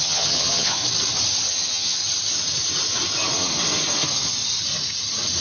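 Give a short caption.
High-pressure water jet from a washer spray gun hitting the car body panels and wet ground, a steady hiss that runs without a break while the shampoo is rinsed off.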